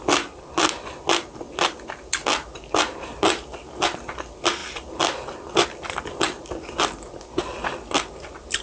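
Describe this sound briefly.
Close-miked chewing of crunchy food.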